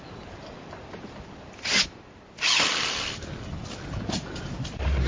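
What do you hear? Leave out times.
Wooden planks knocking and clattering against each other and the floor as they are handled and set down.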